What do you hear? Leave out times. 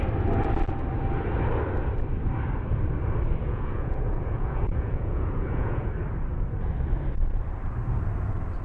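Loud jet engine noise from a heavy airliner close by. It is a steady, dense roar with a few faint whining tones.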